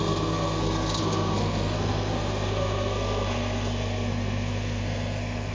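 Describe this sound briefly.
Steiner articulated lawn tractor with a front mower deck running steadily, growing louder as it comes near and fading as it moves away. A few faint clicks are heard while it is closest.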